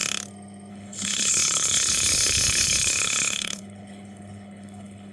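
Pneumatic engraving machine's graver hammering with a fast, even buzz, switched on and off by a homemade foot pedal's air valve. It runs until under half a second in, cuts off, starts again about a second in and stops about three and a half seconds in, leaving a low steady hum.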